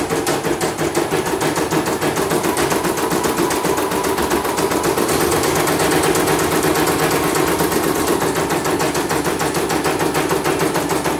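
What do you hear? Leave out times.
CNY portable embroidery machine running steadily through a stitching test, with a fast, even stitching rhythm. It is on test for heavy rotation, and the technician finds the rotation somewhat heavy.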